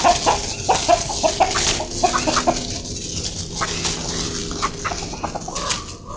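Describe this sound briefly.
Chickens clucking.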